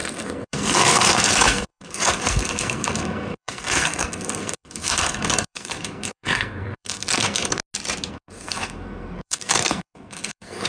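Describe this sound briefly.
Packaging being opened by hand: irregular tearing, crinkling and rustling in short bursts, with scattered clicks.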